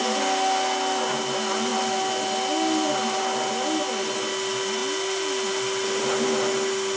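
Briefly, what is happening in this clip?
A rotary-tool spindle on a hobby CNC router runs steadily with a high whine as its bit carves into cardboard. Over it, the machine's stepper motors give tones that glide up and down again and again as the axes speed up and slow down between moves.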